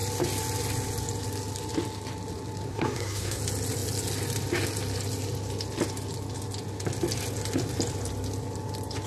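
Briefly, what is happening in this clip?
Syrniki (curd fritters) frying in hot oil in a pan: a steady sizzle with scattered sharp pops and clicks.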